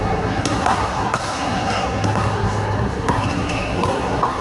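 Pickleball paddles striking a hard plastic ball during a rally at the net: sharp, hollow pops, two early on and three in quicker succession near the end, over a steady crowd murmur.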